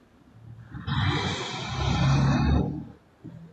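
A person's long exhaled breath, close to the microphone, lasting about two seconds, with a brief low hum near its end.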